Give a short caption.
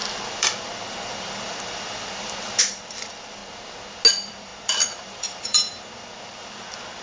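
A metal knife and spoon clinking and scraping against a plate while a set gelatin dessert is cut and scooped. There are about a dozen scattered sharp clicks.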